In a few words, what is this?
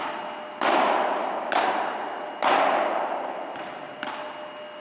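padel ball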